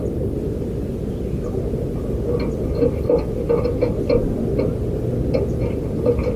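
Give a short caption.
Zebra doves (perkutut) giving short, clipped call notes in scattered runs.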